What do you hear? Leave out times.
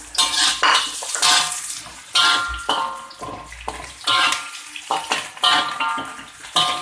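Metal spatula scraping and knocking against a metal wok while stir-frying onions, ginger and whole spices.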